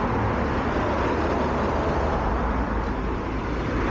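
Steady street traffic noise: cars driving past on the road.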